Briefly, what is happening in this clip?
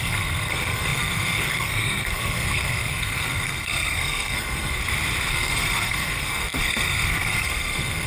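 Water rushing and splashing along the hulls of a Hobie 21SE catamaran under sail, with wind rumbling on the microphone. A few short sharp slaps stand out.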